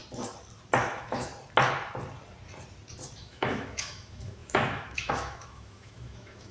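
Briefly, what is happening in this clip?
Eating sounds: a spoon and fork scraping and tapping through rice on a paper wrapper.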